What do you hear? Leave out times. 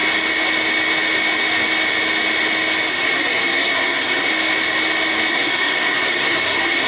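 Bee vacuum running steadily with a constant motor whine as its hose sucks live honey bees off a comb cluster.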